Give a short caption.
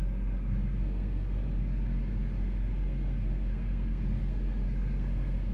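Diesel engines running steadily, heard from inside a pickup's cab while a wheel loader works at the truck's bed.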